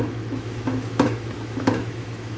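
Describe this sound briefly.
A wooden spoon stirring thick harees porridge in a pot.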